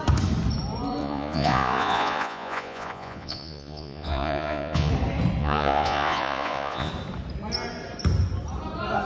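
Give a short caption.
A volleyball rally in a gym.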